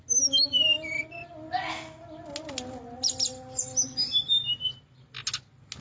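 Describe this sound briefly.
Brown-chested jungle flycatcher singing in a cage: sharp high chirps and short rapid trills in broken phrases, with short clicks between them.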